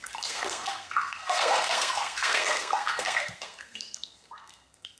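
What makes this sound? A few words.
bathtub water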